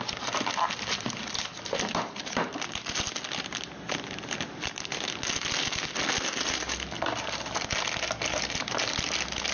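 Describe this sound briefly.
Unboxing handling noise: cardboard box parts and inserts rustling and knocking.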